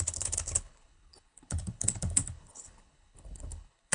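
Computer keyboard being typed on in quick runs of keystrokes: one run at the start, another about two seconds in, and a few last keys near the end.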